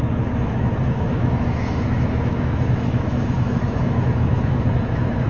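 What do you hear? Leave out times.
City bus heard from inside the passenger cabin.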